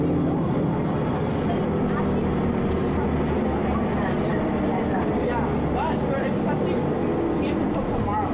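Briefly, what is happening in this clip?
Inside a 2015 Nova Bus LFS city bus pulling away from a stop.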